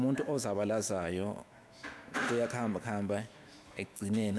Park Station, Johannesburg, South Africa - Sophia Town...
clipping from the original recordings for what became the radio piece LONG WALK abridged.
7 March, ~12:00